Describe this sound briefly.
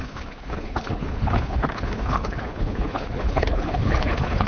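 Wind buffeting the microphone as a mountain bike rides fast down a gravel dirt trail, with the tyres crunching and the bike rattling over the rough ground.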